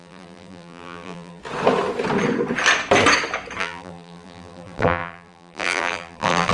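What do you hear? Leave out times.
Kitchen food-preparation noise: irregular stretches of crackly, crinkly handling noise.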